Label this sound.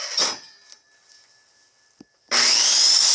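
circular saw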